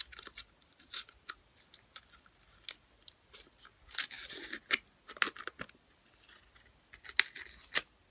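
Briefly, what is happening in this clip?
A plastic baked-pudding cup being handled and opened: a string of sharp clicks and crinkles of thin plastic.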